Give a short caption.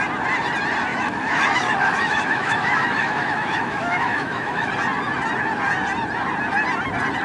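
A huge flock of snow geese calling together: a dense, steady chorus of countless overlapping honks.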